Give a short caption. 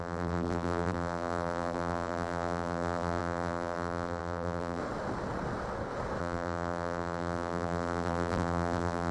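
Onboard sound of a model plane's motor and propeller.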